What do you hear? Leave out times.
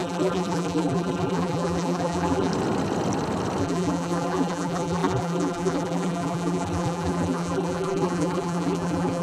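Boat engine running steadily while under way: a constant hum over a rushing noise.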